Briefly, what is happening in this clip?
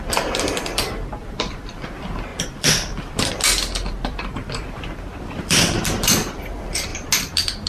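Irregular clicks, taps and a few louder knocks of hand tools and metal parts handled on a Toyota 4A-GE throttle body while the idle speed control valve is being unscrewed from it.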